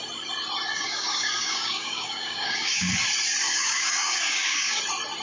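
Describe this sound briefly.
Vacuum cleaner running, air rushing through its hose nozzle, the sound surging and changing as a capuchin monkey's lips seal and unseal the nozzle, with a few sharp pops.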